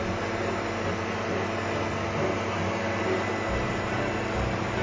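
Gas-powered backpack leaf blowers running steadily, a loud even rush of air over a low engine hum. The noise cuts in abruptly at the start.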